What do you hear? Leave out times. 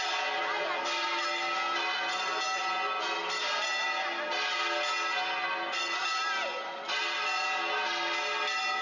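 Church bells pealing continuously, strike after strike overlapping into a steady ringing.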